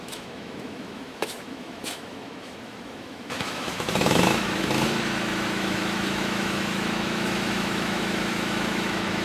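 John Deere riding lawn mower engine coming in suddenly about three and a half seconds in, loudest just after, then running steadily. Before it there is only faint background with a few light clicks.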